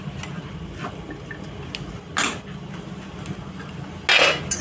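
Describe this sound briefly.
Metal spoon clanking and scraping against a metal pan as spinach is stirred, in irregular knocks.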